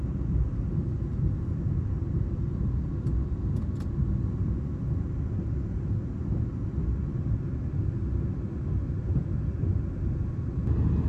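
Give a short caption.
Cabin running noise of a KiHa 261 series diesel express train at speed.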